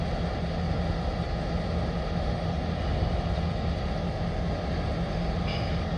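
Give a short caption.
Finger Lakes Railway diesel-electric locomotives idling, a steady low engine drone with a constant hum.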